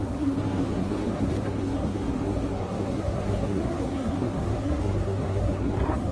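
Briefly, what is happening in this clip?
Polaris MSX 150 personal watercraft running at speed, its engine a steady drone under heavy wind noise on the microphone and water rushing along the hull.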